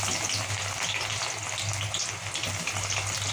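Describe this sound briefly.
Sliced onions frying in hot mustard oil in a metal kadai, sizzling and crackling steadily while a spatula stirs them.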